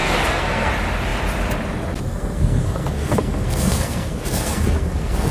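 Chrysler Grand Voyager minivan driving slowly, its engine and tyres giving a low steady rumble, with a few sharp crackles in the second half.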